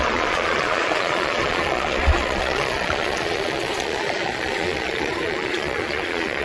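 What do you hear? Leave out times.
Shallow river running over a stony bed: a steady rush of water.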